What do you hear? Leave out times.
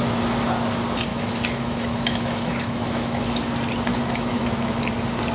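Beef tripe and ribs sizzling in a grill pan over a portable gas stove, with scattered sharp crackles and a steady low hum underneath.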